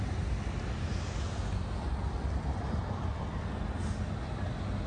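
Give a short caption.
Steady outdoor background noise with a strong low rumble and hiss, with no distinct events.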